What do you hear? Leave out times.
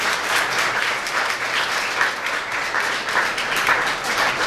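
Audience of students applauding.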